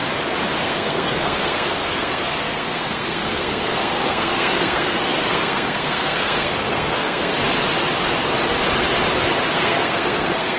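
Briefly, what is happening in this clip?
Steady rushing hiss of background noise in a ship's cabin, with no distinct events.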